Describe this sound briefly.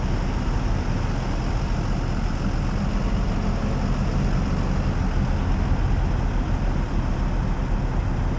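Police escort car's siren falling in a long wail.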